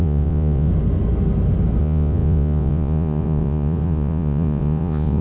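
Road and engine noise inside a moving car: a steady low rumble from the tyres and engine at cruising speed.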